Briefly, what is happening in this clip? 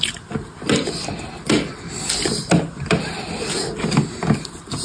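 Scattered small clicks, taps and scrapes of a screwdriver driving the screws of a plastic three-gang switch cover plate.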